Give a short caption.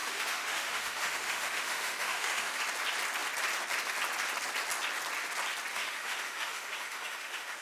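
Audience applause.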